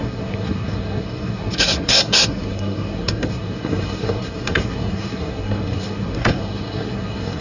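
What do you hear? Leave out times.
Plastic kit parts being handled on a workbench.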